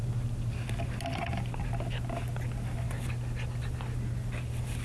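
Yellow Labrador puppy panting and chewing on a black mesh bag, the netting rustling with scattered small clicks and a brief louder rattle about a second in, over a steady low hum.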